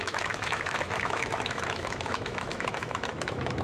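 Applause from a crowd and from the people on stage: many hands clapping in a dense, steady run.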